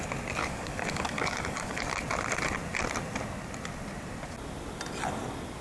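Plastic soup-mix packet crinkling as it is shaken and tapped empty over a pan of water: a quick run of sharp crackly rustles over the first three seconds, then it goes quiet.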